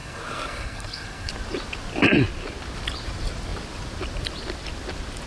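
A person eating very spicy food: faint, scattered crisp chewing clicks, and about two seconds in one short, loud cough-like vocal outburst.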